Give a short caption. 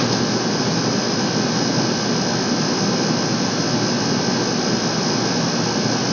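Steady background hiss, even throughout, with no distinct events.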